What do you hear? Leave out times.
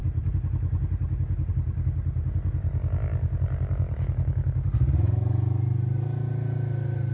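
Vehicle engines revving up and down, rising sharply just before an abrupt cut.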